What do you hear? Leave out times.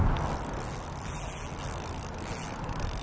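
Spinning reel being cranked to retrieve line, its gears running steadily.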